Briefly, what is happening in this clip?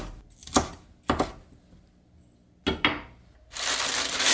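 Knife chopping food on a cutting board: after a quiet start, a quick run of chops.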